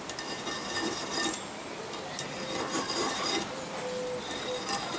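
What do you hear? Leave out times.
A small hand tool scraping and rubbing on the edges of a Kawasaki twin-cylinder aluminium block in short, irregular strokes with light clicks, taking burrs off around the bolt holes so the part will seat better.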